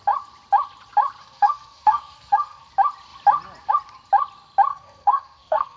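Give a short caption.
White-breasted waterhen (ruak-ruak) calls.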